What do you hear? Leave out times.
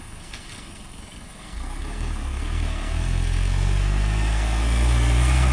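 Engine of a loaded light dump truck pulling uphill.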